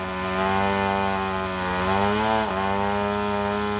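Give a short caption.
Chainsaw running at full throttle while cutting through a large felled log, its pitch sagging and recovering a few times as the chain bites.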